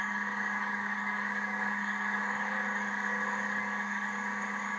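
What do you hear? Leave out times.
Benchtop bandsaw running steadily with a low motor hum while its blade cuts through African mahogany.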